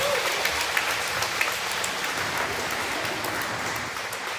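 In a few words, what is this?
applause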